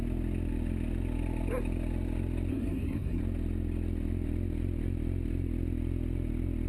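Suzuki GSX-R1000's inline-four engine running steadily at low speed as the bike climbs a steep gravel track, with stones clattering and scraping under the tyres.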